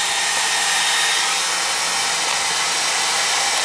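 Handheld hair dryer (blow dryer) running steadily: a constant rush of blown air with a faint steady hum.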